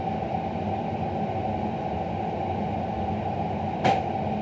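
Steady low hum and hiss of a small room, with one brief soft noise about four seconds in.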